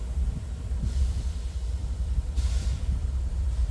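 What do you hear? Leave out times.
Diesel-electric locomotives of a Norfolk Southern stack train creeping at very slow speed while coming to a stop, giving a steady low rumble.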